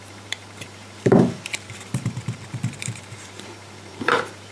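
Handling of a plastic bottle combination lock's small parts with metal tweezers while a little spring is fitted: a sharp knock about a second in, a run of light taps, and another click near the end.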